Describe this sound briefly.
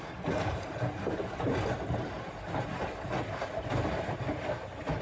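Bosch Serie 4 front-loading washing machine in its rinse cycle: water and laundry sloshing and splashing in uneven surges as the drum tumbles.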